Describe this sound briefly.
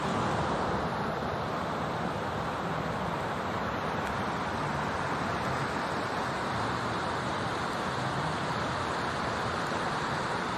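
Steady rushing of white water pouring over a forest river's low rocky cascades.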